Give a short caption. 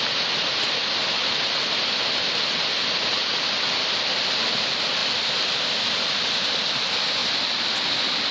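Steady rush of fast water pouring down a wooden mill race and splashing around the horizontal water wheel of a Norse grain mill (kvernhus).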